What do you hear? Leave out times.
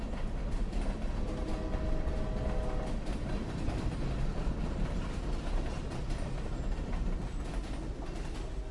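Diesel freight train led by an EMD SD70MAC and an SD40-2, rumbling steadily as it rolls past, with wheels clacking on the rails.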